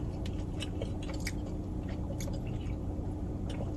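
Sweet tea being sipped through a straw from a glass mason jar: faint mouth and sucking sounds with scattered small clicks, over a steady low hum inside a car.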